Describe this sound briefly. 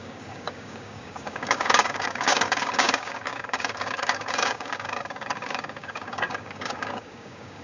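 Canal lock paddle gear being wound with a windlass.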